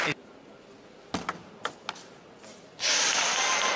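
A few sharp, quiet clicks of a table tennis ball being struck and bouncing on the table in a short rally, then audience applause starting about three seconds in as the point ends.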